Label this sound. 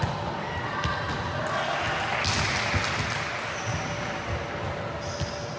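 volleyball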